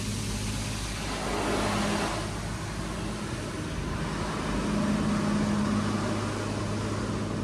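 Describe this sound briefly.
A car driving.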